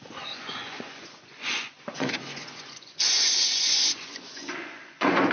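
Light knocks, then a spray hissing loudly for about a second, starting about three seconds in, and a shorter, lower-pitched burst of hiss near the end.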